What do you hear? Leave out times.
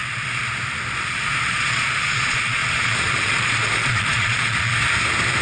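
Skis sliding on groomed corduroy snow with wind rushing over the camera's microphone during a downhill run, a steady hissing rush.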